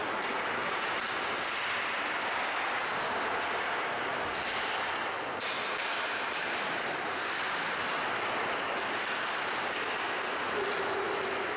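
Ice hockey rink ambience: a steady noisy wash of skates on the ice with scattered sharp knocks of sticks and puck.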